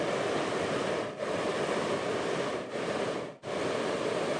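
Hot air balloon's propane burner firing: a loud, steady rushing roar that breaks off briefly several times as the burner is cycled.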